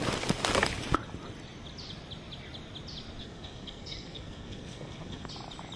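About a second of crackling handling noise on the microphone. It breaks off suddenly, leaving faint forest background with small birds calling: a quick run of high ticks, about three a second, with a few short down-slurred notes.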